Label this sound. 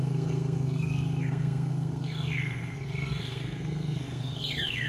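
animal calls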